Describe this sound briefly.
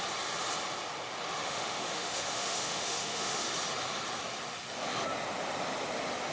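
Steady roar of hot-air balloon inflation.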